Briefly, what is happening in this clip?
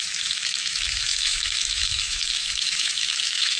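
Breakfast food frying in a pan: a steady sizzling hiss, dense with fine crackles, that runs on without a break.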